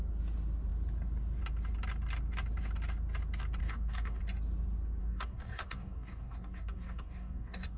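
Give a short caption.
Clicks, taps and rattles of a car-stereo mounting frame and its wiring being handled in the dash opening, over a steady low rumble.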